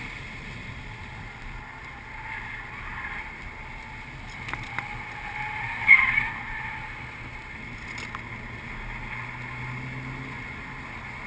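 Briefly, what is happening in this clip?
Audi RS4's 4.2-litre V8 heard from inside the cabin under way, with steady road and wind noise.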